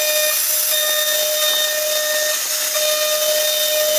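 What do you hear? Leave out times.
CNC router spindle running at 22,000 rpm over a steady high hiss.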